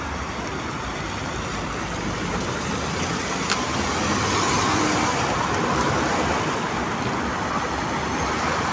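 Road traffic at an intersection: cars passing close on wet asphalt, with tyre hiss swelling as they go by about halfway through over a steady rumble of engines.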